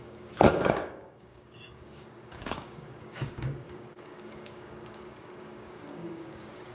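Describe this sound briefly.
A Blaze King wood stove being worked: sharp metal clunks and knocks as the firebox door is unlatched and swung open and a poker is worked among the coals.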